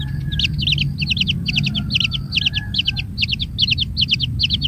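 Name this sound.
nestling bird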